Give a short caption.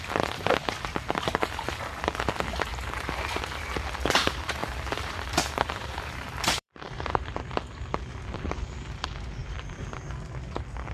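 Dense crackling rustle of wet leaves and twigs as fallen tree branches are pulled and shaken, with a few louder snaps.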